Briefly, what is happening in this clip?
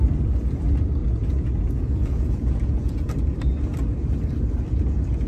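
Inside an airliner's cabin during the landing rollout: a steady, loud low rumble from the wheels on the runway and the engines.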